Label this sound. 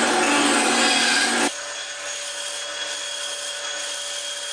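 band saw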